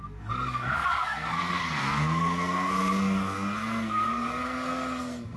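Car driven hard through a cone slalom: the engine note dips briefly about one and a half seconds in, then climbs steadily as it revs up, while the tyres squeal through the turns. The sound cuts off just before the end.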